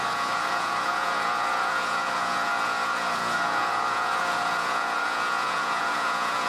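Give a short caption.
Bench grinder running with a steel bolt held against its abrasive wheel to cut it shorter: a steady motor whine under a continuous grinding noise of metal on the wheel.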